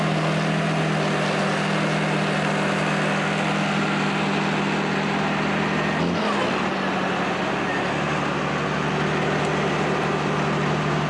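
John Deere 8520T track tractor's 8.1-litre diesel engine running loud and steady while pulling a reel disk through the field, heard close from the cab step over the rushing noise of the rubber tracks and the disk in the soil. The engine note briefly dips and settles slightly lower about five and a half seconds in.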